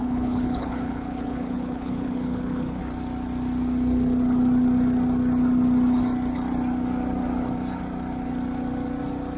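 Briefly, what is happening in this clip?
Tractor-mounted 8 hp Little Wonder leaf blower running at full throttle, its small engine and fan making a steady hum that swells and eases slowly as it blows leaves across the lawn.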